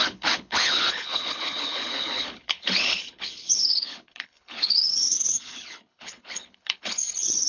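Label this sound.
cordless drill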